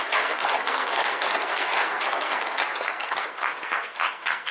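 Audience applauding, a dense patter of many hands clapping that thins to scattered single claps near the end.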